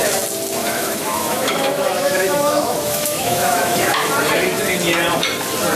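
Sliced vegetables sizzling steadily on a hot steel teppanyaki griddle, with a few sharp clicks of a steel spatula against the griddle.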